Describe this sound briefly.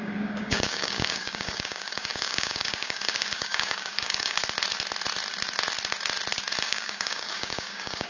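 MIG welding aluminum with aluminum wire and argon through a standard Hobart MIG gun, without a spool gun.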